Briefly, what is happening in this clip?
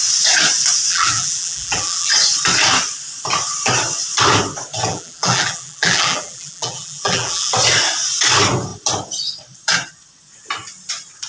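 Food sizzling in a hot wok while baby squid is stir-fried.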